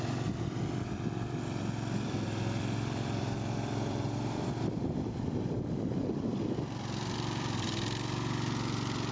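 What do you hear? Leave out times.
Vanguard 18 hp V-twin engine of a Toro Greensmaster 3100 riding greens mower running at higher speed.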